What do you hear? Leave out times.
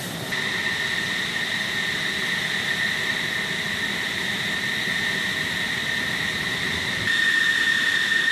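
F-16 fighter's jet engine spooling up on start.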